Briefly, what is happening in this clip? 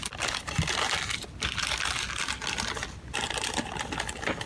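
Thin clear plastic packaging crinkling and rustling in irregular bursts as it is handled and unwrapped.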